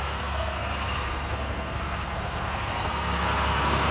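Truck diesel engine idling steadily, heard from inside the cab as a low, even rumble. There is a small click just after the start.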